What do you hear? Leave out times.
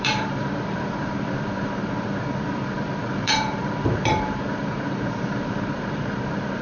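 A metal spoon clinking against a ceramic bowl as amba sauce is scooped out: about seven sharp, short clinks, each ringing briefly, spaced irregularly, over a steady hum.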